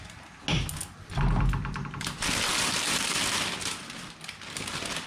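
Plastic bag crinkling and fresh spinach leaves rustling as the leaves are tipped into a frying pan, with a sharp click under a second in.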